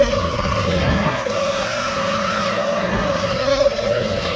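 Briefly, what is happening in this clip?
FPV racing drone's motors and propellers whining in flight over a steady rush of air, the pitch wavering up and down as the throttle changes.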